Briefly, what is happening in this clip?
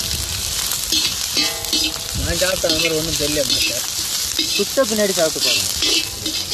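Sliced shallots and dried red chillies sizzling as they fry in oil in a large wok. A perforated metal ladle stirs and scrapes them against the pan, with many sharp scrapes and clicks. A wavering pitched sound comes and goes underneath.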